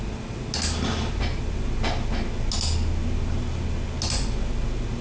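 Computer mouse clicking: three short, faint clicks a second and a half to two seconds apart, over a low hum.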